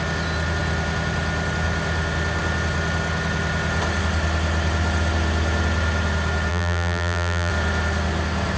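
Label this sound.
truck engine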